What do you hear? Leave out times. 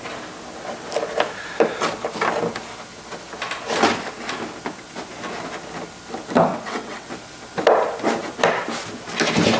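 A metal trim ring being pushed and worked by hand over a flush-mount door handle, a tight fit.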